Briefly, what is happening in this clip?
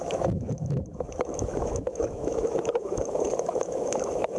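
Underwater sound picked up by a camera in its waterproof housing on a coral reef: a steady, muffled drone with a constant crackle of small clicks.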